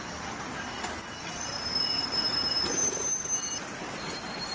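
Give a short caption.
Street traffic at a busy city intersection: steady road noise from a crowd of scooters and motorbikes moving through, with a bus.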